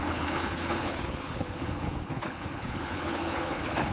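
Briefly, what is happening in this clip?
Diesel engines of tracked excavators and a bulldozer working in the cutting below. They make a steady low hum, with engine notes that shift in pitch as the machines load up and move.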